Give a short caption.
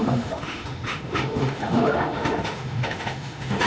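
Hand tools scraping and knocking on ceramic floor tiles and mortar during tile laying.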